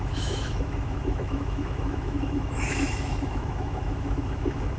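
Steady low rumble of a truck's idling engine heard from inside the cab, with two brief soft hisses.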